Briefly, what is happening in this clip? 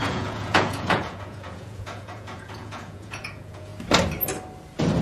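Several loud bangs and knocks at irregular intervals over a steady low hum.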